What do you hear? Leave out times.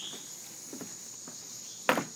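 Steady, high-pitched chorus of insects in a summer backyard, with footsteps and scattered clicks as someone walks.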